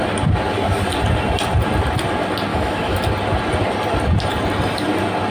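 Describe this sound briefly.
Fingers mixing rice into a thick curry on a metal plate: soft squishing, with small wet clicks and a few soft low thumps.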